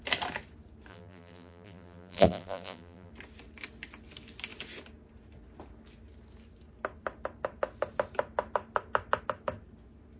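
Art tools being handled on a work table: a sharp knock about two seconds in, scattered light clicks, then an even run of quick clicks, about five a second, over the last three seconds.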